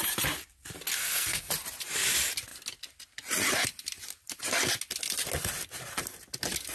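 Cardboard boxes being handled and opened: a utility knife slits packing tape, and the cardboard flaps scrape and rub, in irregular rasping bursts with short gaps.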